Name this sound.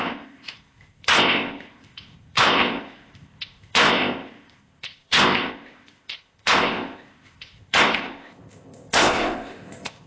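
rifle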